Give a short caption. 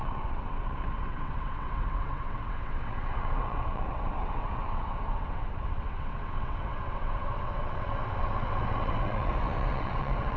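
Motorcycle engine running while riding, under a steady rush of wind and road noise.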